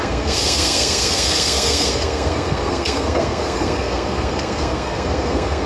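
Seibu 2000 series electric train running, a steady low rumble of the running gear heard from the floor above the line breaker. About half a second in comes a hiss lasting under two seconds, and a sharp click falls about two and a half seconds in.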